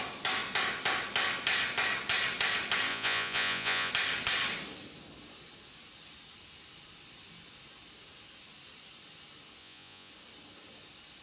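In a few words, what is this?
hammer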